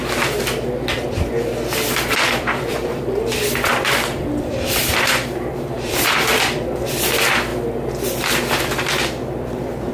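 A stack of loose paper sheets being leafed through and shuffled by hand: a series of paper rustles about once a second, with one sharper snap about two seconds in, over a steady low hum.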